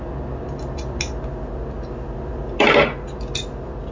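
Light clicks, then a short rasping clatter about three seconds in, from a screwdriver working the screw on a small plastic inline toggle switch as its cover is undone.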